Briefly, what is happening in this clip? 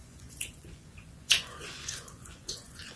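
A person chewing a mouthful of potato-chip sandwich close to the microphone: faint crunching and short, sharp mouth clicks at irregular intervals.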